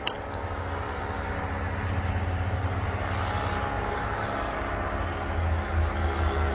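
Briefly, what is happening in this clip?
Paramotor (powered paraglider) engine and propeller droning overhead as a steady, many-toned hum.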